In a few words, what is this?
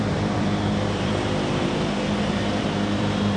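notcher machine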